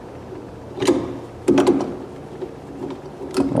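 A few light metallic clicks and scrapes of a screwdriver tip seating in the screw of a wall outlet cover plate: one about a second in, a quick cluster shortly after, and another near the end.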